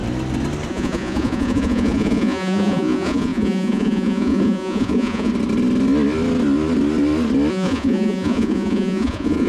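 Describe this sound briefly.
Enduro dirt bike engine revving up and down continuously while climbing a steep, loose rocky hill at low speed, with a few brief knocks along the way.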